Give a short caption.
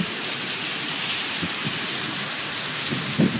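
Heavy rain falling steadily on a paved plaza, heard as an even hiss.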